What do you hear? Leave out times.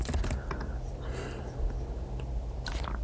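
A few sharp clicks from computer input on a desk, two of them standing out, with a soft breathy hiss between them over a steady low hum.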